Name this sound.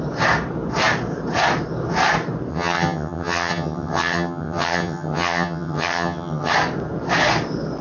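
hand patting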